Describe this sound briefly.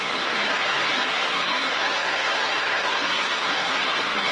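Cessna 172's engine and propeller droning steadily at constant power, heard inside the cabin together with the rush of airflow. A faint click or two stands out briefly.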